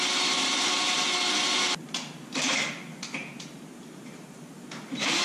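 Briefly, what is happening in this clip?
Handheld power drill boring pilot holes through a truck's filler panel.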